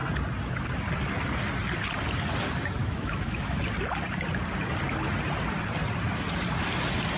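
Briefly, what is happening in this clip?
Wind buffeting the microphone in a steady low rumble, over the even wash of small sea waves lapping, with a few faint ticks in between.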